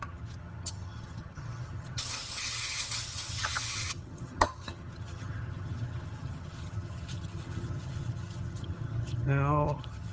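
A spray hissing for about two seconds, a couple of seconds in, as brake parts are sprayed clean, followed by a sharp click and light handling noise over a low steady hum.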